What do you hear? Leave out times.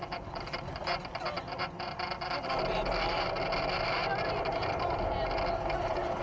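Mechanical bull ride machine's motor running steadily.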